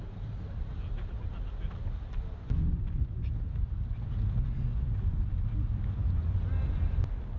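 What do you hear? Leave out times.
Wind buffeting the microphone: a loud low rumble that swells and eases without a break.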